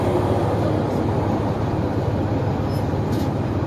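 NABI 416.15 transit bus running, a steady low engine drone with a few light clicks and rattles scattered through it.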